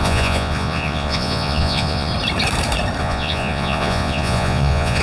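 Outdoor ambience at a feeding station: a flock of doves flapping in to land on a hanging feeder, with faint scattered bird chirps over a steady low rumble.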